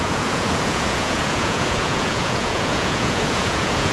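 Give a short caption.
Rushing water of a mountain river, a loud steady hiss-like roar.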